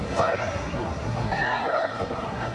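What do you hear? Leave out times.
Indistinct talk from people in a large hall, no words clearly made out.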